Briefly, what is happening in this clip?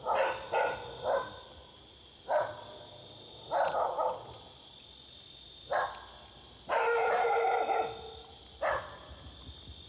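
A dog barking repeatedly at irregular intervals, some single barks and some short quick runs, over a steady high chirring of night insects.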